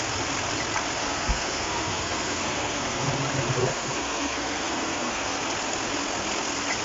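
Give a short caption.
Shallow stream flowing steadily, an even rushing of water, with a few brief low thumps.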